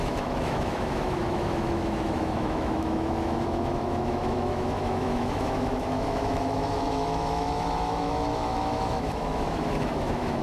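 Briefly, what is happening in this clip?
SK Modified's V8 engine at racing speed, heard close from on the car.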